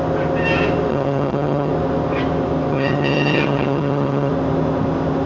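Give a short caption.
Marvel 81A vertical band saw running in its automatic cycle.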